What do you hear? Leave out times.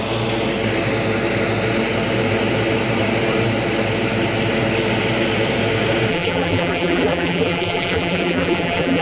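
Steady fan-like whir with a constant low hum underneath, unchanging throughout.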